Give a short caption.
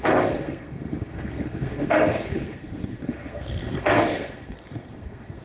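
Ten-wheel dump truck tipping a load of soil with its bed raised.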